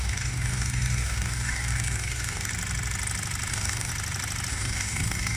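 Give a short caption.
1978 Honda CM185 Twin Star's small parallel-twin engine idling steadily.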